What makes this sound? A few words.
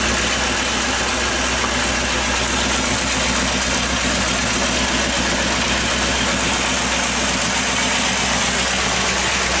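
truck engine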